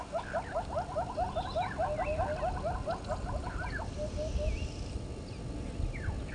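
An animal calling in a fast, even series of short rising notes, about six a second, which breaks off about halfway through into a few slower notes. A few higher chirps from other birds come now and then.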